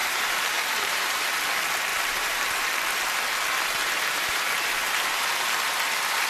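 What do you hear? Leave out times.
Large theatre audience applauding steadily, a dense unbroken clapping.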